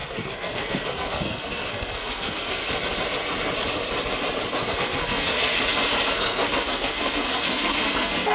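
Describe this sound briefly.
Santa Cruz Portland Cement #2, a small 0-4-0 tank steam locomotive, running past at close range with its cars clattering over the rails.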